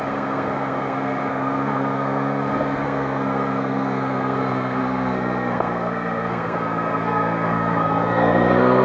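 Yamaha MT-09 SP's three-cylinder engine, heard from on the bike, running steadily at low revs, then revving up as the bike accelerates over the last few seconds, its note rising and growing louder.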